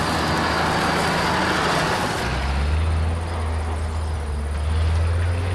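Combine harvester running: a steady rushing machine noise, joined about two seconds in by a deep engine drone that holds on.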